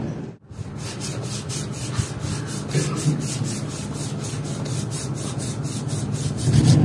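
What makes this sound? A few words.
wood rasping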